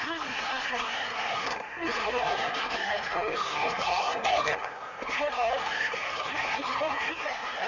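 A voice received over a CB radio transceiver's speaker, with a constant hiss of static beneath it.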